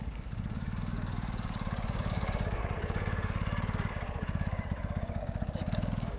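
Small motorcycle engine running at low revs close by, a fast, even putter that grows louder and then eases off near the end.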